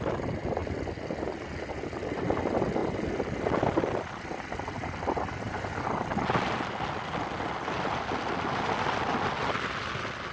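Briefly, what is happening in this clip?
Steady rushing of wind on a phone's microphone, mixed with the road noise of a moving vehicle, rising and falling in loudness.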